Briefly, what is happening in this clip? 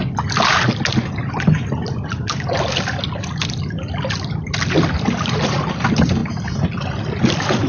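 Water lapping and trickling against a small fishing boat's hull, with scattered short clicks and splashes throughout.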